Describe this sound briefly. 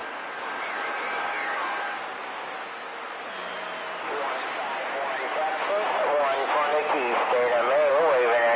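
CB radio receiving skip on channel 28.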